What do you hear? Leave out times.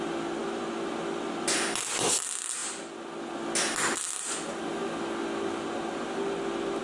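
MIG welder setting spot welds on a steel repair panel.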